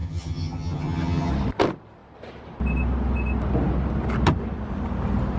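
Car door latch clicking open and the door shutting with a thud, then two short high beeps and a sharp click as the trunk lid is released, over a steady low rumble.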